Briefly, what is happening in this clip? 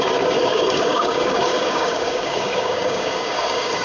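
Underwater ambience.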